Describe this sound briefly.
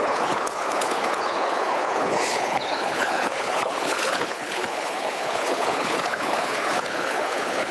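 Fast river current rushing steadily over a shallow, rippled riffle.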